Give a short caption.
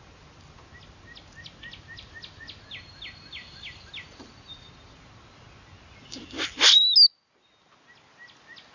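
Spring songbirds singing.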